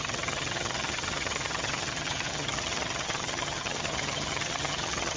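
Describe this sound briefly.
Rescue helicopter's turbine engines and rotor heard from inside the cabin: a steady high turbine whine over a dense low rotor drone with a regular throb.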